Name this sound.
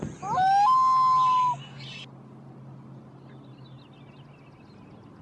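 loon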